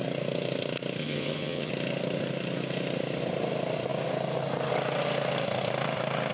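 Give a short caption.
Racing lawn tractor engines running at high speed, a steady engine drone with slight swells in pitch as the mowers go around the dirt track.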